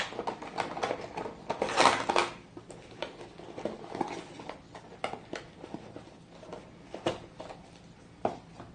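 A clear plastic packaging tray and a small cardboard box being handled and closed: scattered clicks, taps and rustles, with a louder crinkling rustle about two seconds in.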